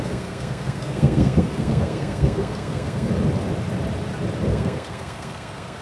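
Thunder rumbling for about five seconds, loudest about one and a half seconds in and fading out, over steady rain falling.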